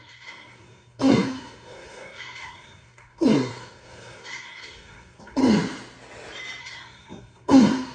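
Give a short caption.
A man breathing out hard with a short grunt that falls in pitch on each rep of a cable exercise.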